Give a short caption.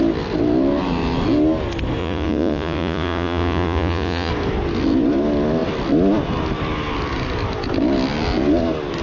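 Beta enduro dirt bike engine under way, its pitch climbing and dropping again and again as the throttle is worked, over a steady low rumble.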